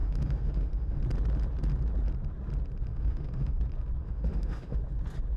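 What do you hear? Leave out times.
BMW 323i straight-six engine running hard on a dirt rallycross course, heard from inside the cabin as a loud, steady low drone. Gravel and dirt tick and clatter against the car's underside throughout.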